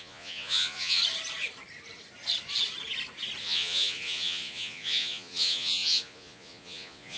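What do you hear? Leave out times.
A large flock of mynas calling all at once: continuous overlapping chattering and squawking that swells and dips.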